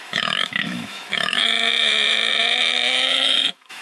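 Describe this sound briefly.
Domestic pig grunting in many short bursts.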